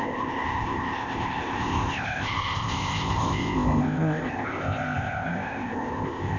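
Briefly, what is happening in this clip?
Turbocharged BMW 328 coupe's straight-six engine revving up and down again and again while drifting, with its rear tyres screeching on the asphalt.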